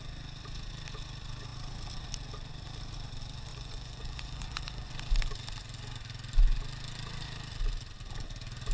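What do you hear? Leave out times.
Engine of a two-wheel-drive (2x2) off-road motorcycle running as it rides over a rough field track, with scattered low thumps.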